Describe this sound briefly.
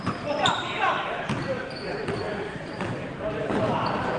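Indoor basketball game: a basketball bouncing on a hardwood floor, sneakers squeaking, and players calling out, all echoing in a large gym.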